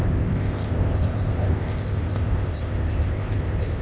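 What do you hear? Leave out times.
Steady outdoor background noise, mostly a low rumble of wind on the microphone with a faint hiss of flowing creek water, broken by a few faint clicks.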